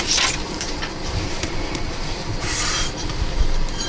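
Clear plastic sheet of OCA adhesive film rustling and crinkling as it is handled, in two short bursts: one just after the start and a longer one about two and a half seconds in.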